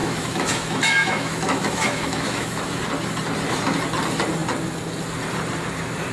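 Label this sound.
tongs and pan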